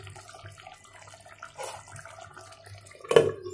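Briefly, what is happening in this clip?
Chicken curry simmering with a faint bubbling in an aluminium pot.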